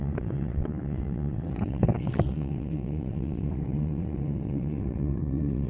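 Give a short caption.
Class 170 Turbostar diesel multiple unit running at speed, heard inside the passenger saloon: a steady low rumble of the underfloor diesel engine and the wheels on the rails.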